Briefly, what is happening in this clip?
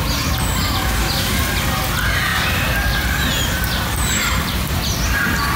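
Outdoor ambience with birds chirping.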